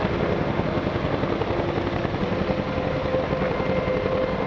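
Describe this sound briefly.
Several military helicopters (UH-60 Black Hawks and a CH-47 Chinook) flying low with slung loads, their rotors and turbine engines running steadily together.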